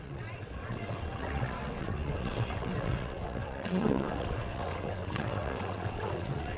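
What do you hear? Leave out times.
Crew boat under way at racing pace: paddles splashing and water rushing past the hull, with wind on the microphone.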